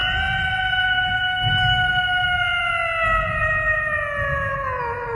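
Domestic cat giving one long, drawn-out meow close to a microphone, held almost level in pitch for about five seconds and then falling away near the end.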